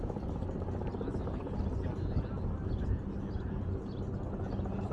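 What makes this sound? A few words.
engine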